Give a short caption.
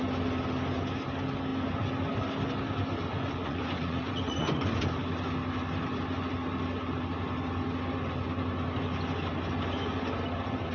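Komatsu hydraulic excavator's diesel engine running steadily, heard from inside the operator's cab.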